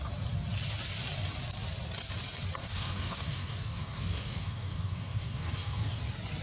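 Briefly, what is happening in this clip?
Outdoor ambience: a steady low rumble and a steady high hiss, with a few short clicks or rustles.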